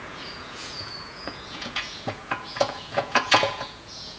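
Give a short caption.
Metal clinks and taps as the automatic transmission's steel oil pan, on its new gasket, is fitted up against the gearbox.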